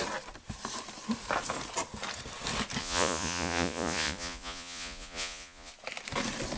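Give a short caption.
Cardboard shipping box being opened and unpacked by hand: flaps pulled open and cardboard scraping and rustling, with irregular knocks and scrapes throughout.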